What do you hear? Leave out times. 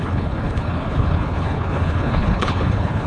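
Stunt scooter rolling on concrete, a steady rumble of the wheels broken by four sharp clacks of the scooter striking the ground.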